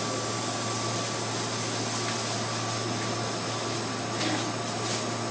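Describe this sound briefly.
Steady hum of a stopped 305 series electric multiple unit heard from inside the car, its fans and auxiliary equipment running with no motor tones.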